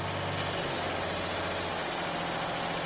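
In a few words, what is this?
tractor engine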